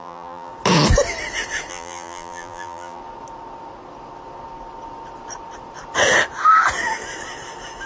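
Three short, sharp breathy bursts: one about half a second in that falls in pitch, and two close together around five and a half seconds in. A faint steady hum runs between them.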